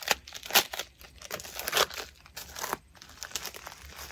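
Small seed packet crinkling and tearing as it is opened by hand, in irregular crackles and rustles.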